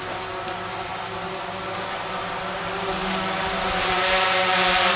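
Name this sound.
drone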